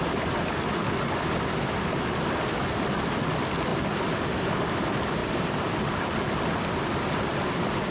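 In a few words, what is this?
stream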